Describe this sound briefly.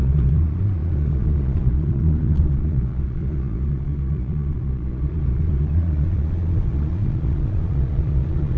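Rental car's engine and road noise heard from inside the cabin while it is driven hard on a winding road, the engine pitch rising and falling with acceleration and gear changes.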